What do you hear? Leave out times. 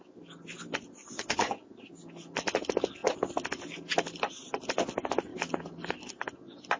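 Light taps and scrapes as hands and a small tool press casting sand into a wooden mould frame.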